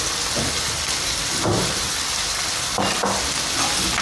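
Diced chicken, peas and green pepper sizzling steadily as they fry in oil in a pan, just seasoned with spices and salt. A wooden spoon stirs and scrapes the pan a few times, twice in quick succession about three seconds in.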